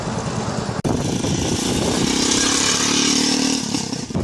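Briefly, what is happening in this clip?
Motorbike engine running while riding, mixed with wind rushing over the microphone.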